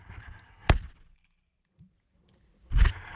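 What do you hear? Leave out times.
A volleyball slams into the camera with a sharp, loud hit.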